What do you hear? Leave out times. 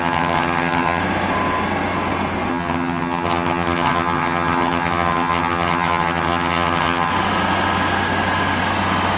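Engine of a remote-control tracked mobile home mover (Layton Remote-Trax) running steadily as the crawler pushes a manufactured home into place.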